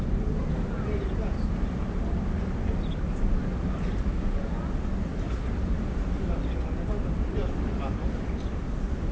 Kissamos, Crete, at the abandoned ship
standing at the abandoned ship